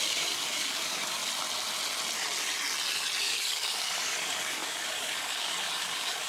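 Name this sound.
water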